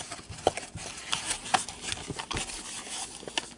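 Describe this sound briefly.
A small cardboard trading-card box being torn open and handled by cotton-gloved hands.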